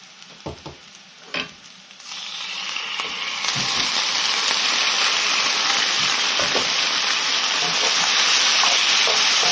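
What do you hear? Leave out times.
Chopped onion sizzling gently in olive oil in a nonstick frying pan.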